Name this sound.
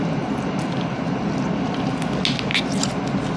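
slime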